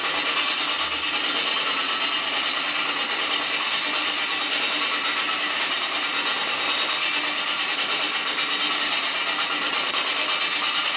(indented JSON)
{
  "title": "Dubrovnik, July 1992, the city tower clock - winding up",
  "date": "1992-07-13 09:20:00",
  "description": "two big wheels turned around manually, 100x each every second day; an old man did it regularly during months of shelling",
  "latitude": "42.64",
  "longitude": "18.11",
  "altitude": "8",
  "timezone": "Europe/Zagreb"
}